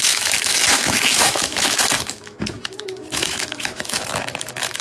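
Foil wrappers of baseball card packs crinkling as they are handled, dense for the first two and a half seconds, then quieter and scattered.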